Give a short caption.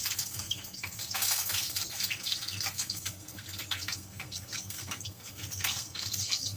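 Pork cheek frying in hot oil in a pan: a steady sizzle dotted with crackles and spatters.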